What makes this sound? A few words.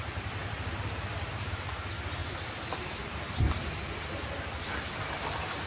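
outdoor ambience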